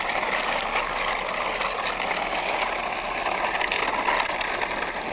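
Opel Astra coupe driving slowly over gravel: a steady, even rush of engine and tyre noise.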